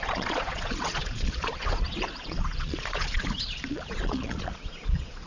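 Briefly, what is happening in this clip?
A wooden canoe being paddled through calm water: irregular paddle splashes and drips, with sharp little knocks on the hull and dull low thumps.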